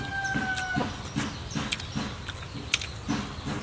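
A rooster crowing: its held note falls slightly and breaks off about a second in. After it comes a run of short clicks and soft low pulses.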